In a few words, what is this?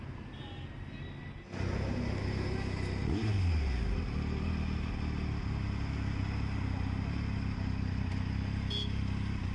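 motorcycle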